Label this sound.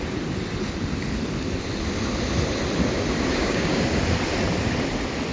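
ocean surf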